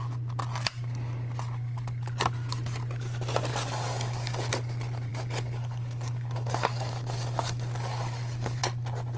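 Cardstock rustling and crinkling as it is handled and shaped into a paper cone, with a few sharp clicks and taps, over a steady low hum.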